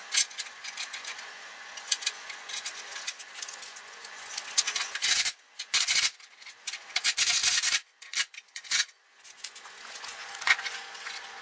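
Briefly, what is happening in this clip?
Hands refitting a scooter's plastic tail panel, metal rear rack and fittings: a steady run of small clicks, knocks, rattles and scraping of plastic and metal parts.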